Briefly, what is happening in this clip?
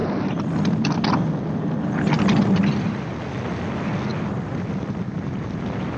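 Gyroplane's engine and pusher propeller running in flight, with wind rushing over the open cockpit.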